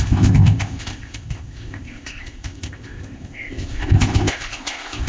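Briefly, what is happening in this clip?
A flock of domestic pigeons cooing.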